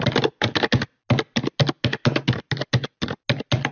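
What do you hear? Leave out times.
Computer keyboard typing.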